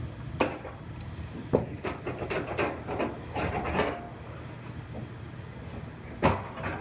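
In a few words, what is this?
cut-off wheel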